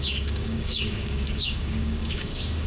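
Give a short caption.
Small birds chirping and twittering throughout.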